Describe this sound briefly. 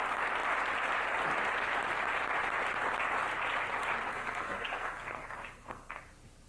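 Audience applauding.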